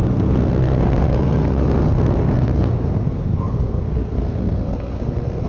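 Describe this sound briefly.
Honda Dominator NX650's air-cooled single-cylinder four-stroke engine running under way through bends, with wind over the microphone.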